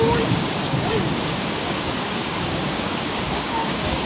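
Steady rushing noise of heavy rain falling through leaves, mixed with a flooded, muddy mountain river rushing below.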